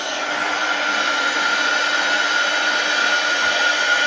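Craft heat tool blowing hot air to dry wet Distress Oxide ink on a card: a steady fan whir with a high steady whine, growing a little louder in the first second.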